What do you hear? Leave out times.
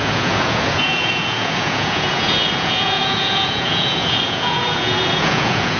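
Traffic on a wet road: a steady hiss of tyres and engines, with short horn toots now and then.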